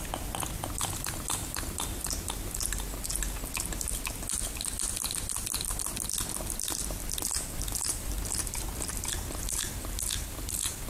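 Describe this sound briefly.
Close-miked ASMR mouth sounds.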